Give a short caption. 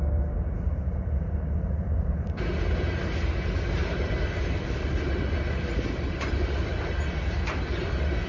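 Steady low rumble of a large rail yard.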